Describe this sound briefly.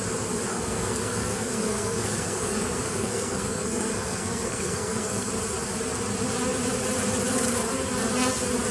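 Honeybees of a nucleus colony buzzing steadily as they fly in and out of the hive entrance, a continuous hum.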